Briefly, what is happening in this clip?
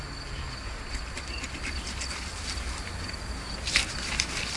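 A steady high-pitched insect drone over a low rumble of wind.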